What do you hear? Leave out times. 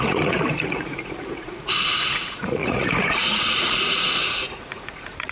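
Scuba diver breathing through an open-circuit regulator underwater.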